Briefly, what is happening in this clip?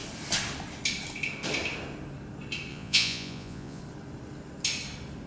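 Scattered clicks and clinks of hand work on the fittings of a heavy equatorial telescope mount.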